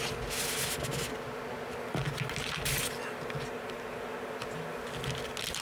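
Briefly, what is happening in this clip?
Cardboard and paper packaging of a gel polish set handled with gloved hands.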